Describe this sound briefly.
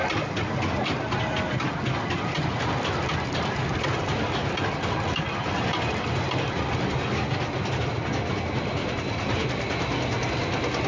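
Junior roller coaster train climbing its chain lift.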